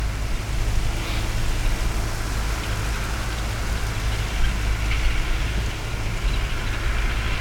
tractor doing its thing on the field in the distance. going back and forth, dragging some kind of farming contraption. (roland r-07)
wielkopolskie, Polska, 14 August 2019, ~12:00